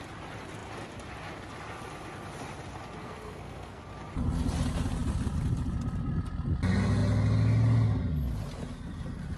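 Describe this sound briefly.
Lifted diesel pickup truck's engine revving hard, its pitch rising and falling again and again as the tyres spin and throw dirt.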